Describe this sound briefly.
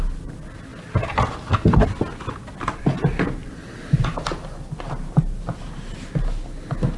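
Cellophane wrapper on a trading-card box being torn and crinkled by hand, in intermittent crackles, with cardboard boxes handled and a few louder knocks.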